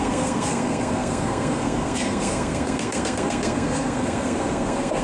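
Flour tipped from a plastic bowl into a steel mixing bowl, with a quick run of light taps past the middle, over a steady background hum.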